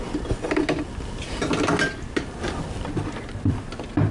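A few light clicks, knocks and clinks of small objects being handled on a workbench, scattered irregularly, with one cluster a second or two in and two single knocks near the end.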